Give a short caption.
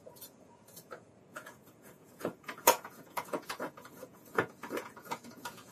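Small metal parts clinking and clicking as they are handled and fitted, in irregular knocks.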